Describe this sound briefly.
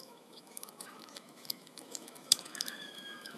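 Small plastic relay case being broken open with pliers: about a dozen irregular sharp cracks and clicks of the plastic snapping and the pliers' jaws biting, over quiet handling noise.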